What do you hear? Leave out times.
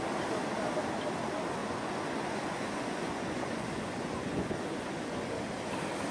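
Steady rushing noise of hurricane wind and heavy surf on the ocean beach.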